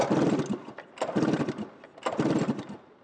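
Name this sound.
snowmobile engine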